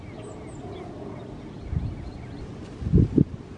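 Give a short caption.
Wild birds chirping and singing, many short high calls repeating over a steady background noise.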